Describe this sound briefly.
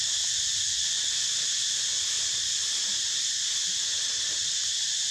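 Steady, high-pitched chorus of insects droning in several pitches at once.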